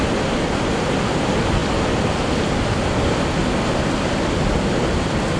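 Havasu Creek rushing steadily over a small cascade of white water into a pool.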